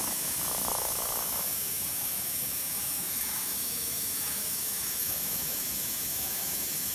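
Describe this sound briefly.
Ultrasonic welding machine with an XYZ robot gantry running on a car door trim panel: a steady high hiss throughout.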